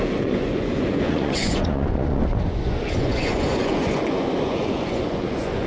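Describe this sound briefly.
Surf washing onto a beach, with wind buffeting the microphone.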